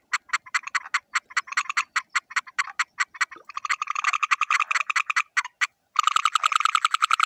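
A frog calling, its paired vocal sacs puffing out at the corners of its mouth: a rapid train of clicking pulses, about five a second at first, growing denser about three and a half seconds in. After a brief break near the end comes a faster, louder run.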